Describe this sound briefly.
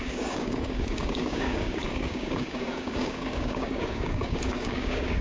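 Mountain bike riding down a dirt trail: tyres rolling over dirt and rock, the bike clattering over bumps, and wind rushing on the camera microphone in heavy low gusts.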